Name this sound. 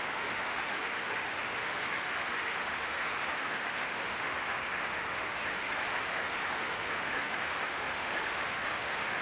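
audience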